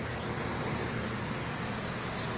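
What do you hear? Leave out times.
Steady low drone of a running engine.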